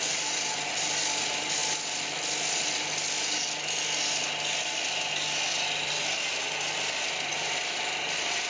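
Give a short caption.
Rod chamfering machine for engine-valve stems running steadily.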